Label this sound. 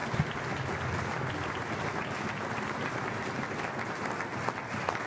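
audience applause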